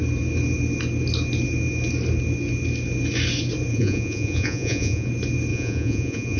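A man chewing a mouthful of khubz flatbread, with faint mouth clicks and a short low sound about three and a half seconds in as he takes another bite. A steady low hum and a thin steady high tone run underneath.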